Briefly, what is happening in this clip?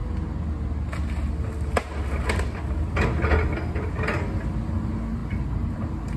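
Small excavator's engine running with a steady low drone while its boom and bucket work in the trees.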